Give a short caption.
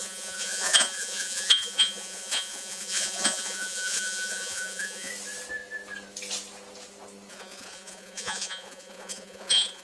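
Dishes and cutlery clinking and knocking in a kitchen sink under a running tap.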